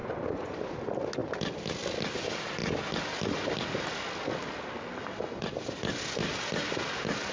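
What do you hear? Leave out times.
Fireworks going off in rapid succession: a dense run of sharp bangs and crackling.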